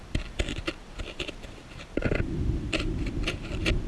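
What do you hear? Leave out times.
GoPro rig in a homemade setup scraping and knocking against the rough wall of a deep borehole as it is lowered.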